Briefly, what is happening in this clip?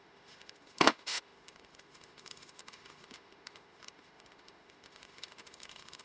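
Foil candy wrappers crinkling and rustling as ribbon-wrapped chocolate squares are handled, with several short, sharp snips of scissors trimming the ribbon ends.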